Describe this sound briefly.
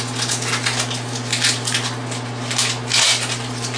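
Foil booster-pack wrapper crinkling and tearing open as it is unwrapped.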